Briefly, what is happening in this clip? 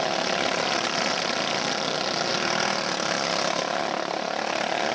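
Several dirt-track go-kart engines running hard as a pack of karts laps the track together, a steady din that swells a little now and then as karts pass close.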